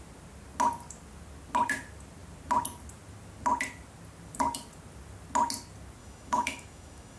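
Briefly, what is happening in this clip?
Tap dripping steadily.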